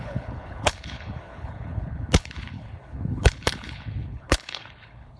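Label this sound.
whip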